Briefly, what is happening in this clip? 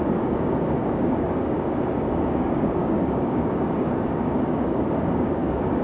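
Airliner cabin noise from jet engines and airflow: a steady, deep, even rumble that does not change.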